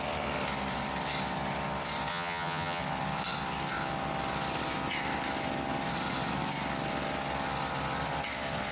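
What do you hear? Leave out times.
Backpack brush cutter's small engine running at high revs while cutting grass and undergrowth.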